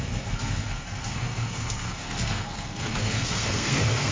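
The Capri's newly fitted twin-turbo Chevrolet engine running on its first start after two years. It runs steadily, then grows louder about two and a half seconds in.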